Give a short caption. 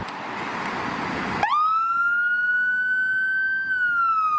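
2021 Spartan MetroStar fire engine pulling out with its engine running.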